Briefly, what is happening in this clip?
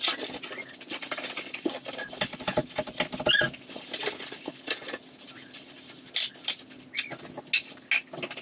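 Toiletries being handled on a bathroom counter: scattered light clicks and taps of bottles, caps and containers.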